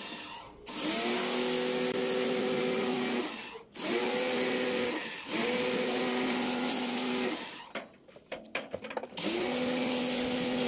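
Electric pressure washer's motor and pump running with the hiss of the water spray. It stops and starts again about four times, and the hum rises in pitch at each start as the trigger is squeezed.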